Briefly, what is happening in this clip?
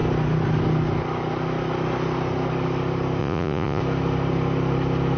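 A motor vehicle's engine running steadily while driving, with road noise.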